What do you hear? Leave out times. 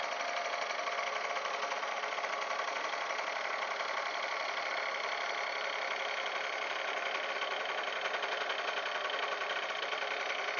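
2000 Yamaha Vino scooter's small two-stroke single-cylinder engine idling steadily.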